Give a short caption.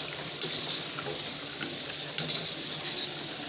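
A wooden spatula stirring fish curry in a stainless-steel wok, with several light scrapes and taps against the pan.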